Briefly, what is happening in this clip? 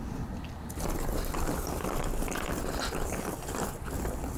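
Cardboard jigsaw puzzle pieces handled in a cardboard box. Single pieces click as they are picked up and dropped.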